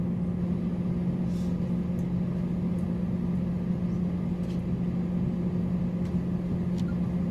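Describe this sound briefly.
Steady cabin drone inside an Airbus A320 on the ground: a constant low hum from the aircraft's running systems or engines, with a few faint clicks.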